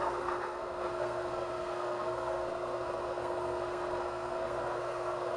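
Worn bench belt sander running with a steady hum. In the first second or so, a cast-iron pitcher-pump part is pressed lightly against the moving belt, which is sanding its mating face flat.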